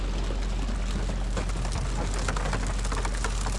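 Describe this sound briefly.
Fishing boat's engine running steadily under a noisy patter of water, with scattered short knocks.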